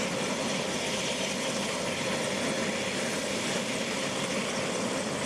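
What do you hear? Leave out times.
Medical helicopter's turbine engine and rotor running steadily while parked on the ground, a constant whine over a rushing noise.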